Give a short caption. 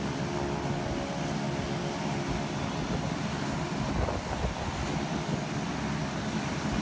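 Turboprop engines of KT-1B Wong Bee trainer aircraft running on the ground, a steady propeller drone with several held tones.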